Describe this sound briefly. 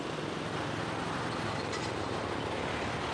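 Steady roadside traffic noise, with vehicle engines running and passing.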